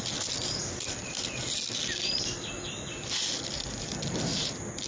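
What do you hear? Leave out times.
Kittens' claws scratching and scrabbling at a painted wall, a string of short, irregular scratches and scuffs.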